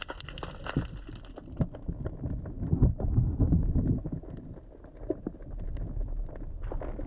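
Underwater sound picked up by a submerged camera: dense crackling clicks over a low rumble of moving water, the rumble swelling loudest about two and a half to four seconds in.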